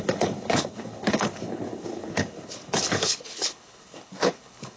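Irregular clicks and knocks of someone handling gear around a hard equipment case, the loudest a single sharp knock near the end.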